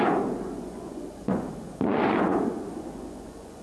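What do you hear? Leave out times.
Traditional Maltese aerial firework shells bursting one after another.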